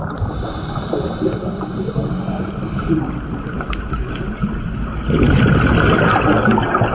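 Muffled underwater rushing heard through a camera housing during a scuba dive, with the bubbling of divers' exhaled air; it swells louder about five seconds in.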